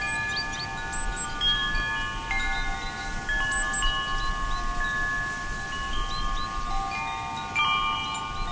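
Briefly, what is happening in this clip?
Wind chimes ringing as the breeze sways them: many clear metal tones struck at irregular moments, overlapping and ringing on.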